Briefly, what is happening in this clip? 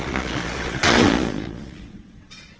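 Dump truck's engine running steadily as its tipper body is raised to dump a load of soil.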